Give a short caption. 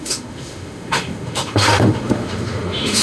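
Kitchen items being set down on a tabletop.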